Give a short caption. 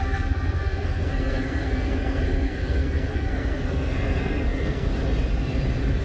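CN double-stack intermodal container train rolling past at close range.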